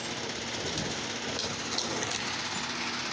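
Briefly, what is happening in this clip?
Automated side-loader garbage truck working at the curb: its engine and hydraulics run steadily while the arm lifts a trash cart and tips it into the hopper, with several sharp knocks of the cart and arm.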